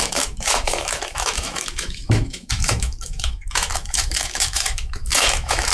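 Foil trading-card pack wrapper crinkling and tearing as the pack is opened by hand, in irregular crackles with a louder rip about four and a half seconds in.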